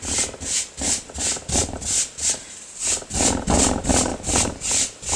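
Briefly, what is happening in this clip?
A thick, stiff paintbrush dry-brushing paint onto canvas drop cloth.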